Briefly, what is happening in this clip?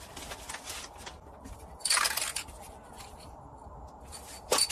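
Thin plastic bin-bag sheeting crinkling and rustling as it is wrapped over a wood lathe. Several short hisses of an aerosol spray can follow.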